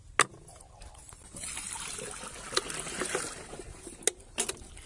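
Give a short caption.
Clicks from the plastic screw lid of an electric backpack sprayer tank as it is turned.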